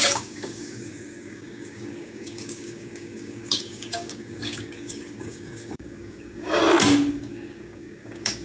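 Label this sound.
water pouring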